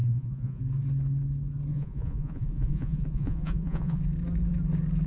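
Airbus A330-200 engines heard from inside the cabin while taxiing: a steady low drone that slowly rises in pitch as thrust builds, over a low rumble, with a few light clicks and rattles.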